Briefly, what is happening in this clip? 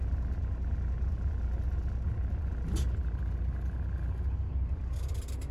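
Semi-truck's diesel engine running steadily, a deep low rumble heard from inside the cab.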